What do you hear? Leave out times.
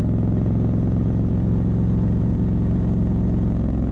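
Triumph Scrambler 1200 XC's parallel-twin engine running at steady cruising revs.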